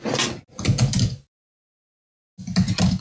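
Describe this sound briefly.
Typing on a computer keyboard in four short runs of quick keystrokes, entering a username and password.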